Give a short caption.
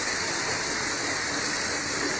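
Heavy rain pouring down, with floodwater running through the street.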